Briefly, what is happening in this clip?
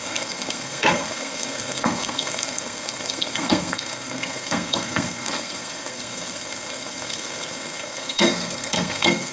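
Potato, spinach and onion pakoras deep-frying in hot oil on a medium flame, a steady sizzle. A slotted spoon turns them in the metal pot, with a few sharp clicks and knocks.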